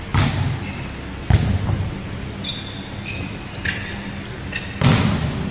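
A volleyball being hit or bouncing: three sharp thuds, about half a second, a second and a half and four and a half seconds in, each echoing in a large sports hall. Between them come a few short, high squeaks of sneakers on the wooden court.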